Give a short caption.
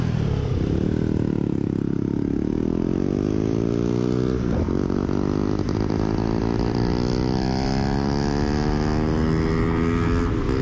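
Small motorcycle engine pulling away from a stop.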